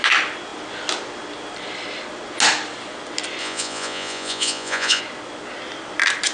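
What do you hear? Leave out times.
Eggs being cracked by hand into a glass jar: a scattering of short, sharp taps and shell crackles.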